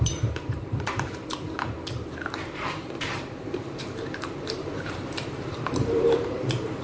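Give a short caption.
Biting and chewing pieces of tiny clay pots close to the microphone.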